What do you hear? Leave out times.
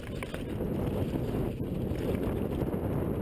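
Wind buffeting the microphone of a downhill mountain bike ride, mixed with tyre rumble and sharp rattles of the bike over a rough dirt trail. It eases off briefly early on.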